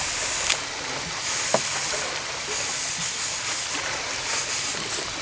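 Steady hiss of water and wind around a small fishing boat, with a single sharp click about one and a half seconds in and a few brief, louder noises near the end as the rod is swept up into a hookset.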